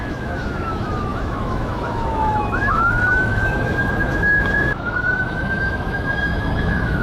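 A faint emergency-vehicle siren wailing, its pitch falling slowly, then rising again about three seconds in and holding high.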